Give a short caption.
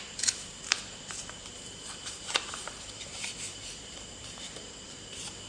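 A sheet of white paper being folded and creased by hand into a paper airplane: irregular sharp crinkles and taps as the paper is pressed and bent.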